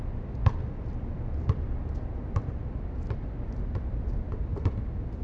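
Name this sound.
basketball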